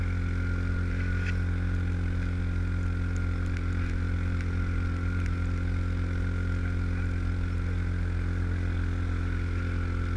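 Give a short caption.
Yamaha Rhino 700 side-by-side on Camoplast Tatou 4S tracks driving steadily through snow: its single-cylinder engine runs at an even pitch.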